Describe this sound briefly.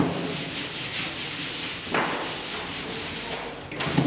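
Kitchen prep-table noise.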